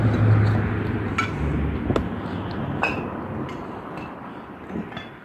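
A steady low rumble that fades away, with three light ringing clinks in its first half.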